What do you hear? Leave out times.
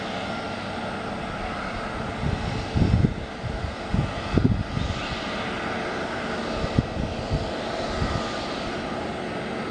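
Jet engines of an Airbus A320neo (CFM LEAP-1A turbofans) running as a steady, even roar while the airliner rolls out along the runway after landing.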